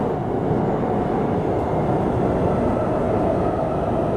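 MTR IKK-train electric multiple unit running at speed, heard from inside the passenger car: a steady rumble of wheels and running gear.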